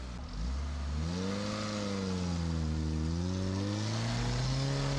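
Chevrolet Niva engine revving hard under load as the car claws its way up a rutted track of dry, fine sand. The revs rise about a second in, sag around the middle, then climb again and hold high.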